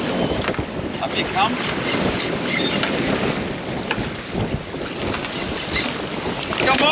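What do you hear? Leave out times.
Wind buffeting the microphone over choppy sea and waves slapping a small boat's hull, a steady rushing noise.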